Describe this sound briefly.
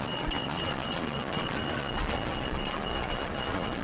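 Miniature-railway steam locomotive and train.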